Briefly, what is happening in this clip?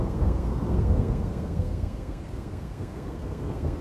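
Thunder rumbling in a thunderstorm.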